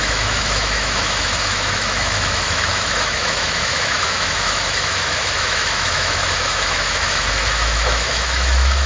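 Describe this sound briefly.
Water jets of an outdoor fountain splashing steadily.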